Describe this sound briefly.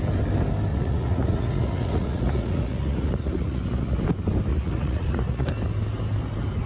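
Motorcycle engine running while riding in traffic, its note rising and falling with speed, over steady road noise.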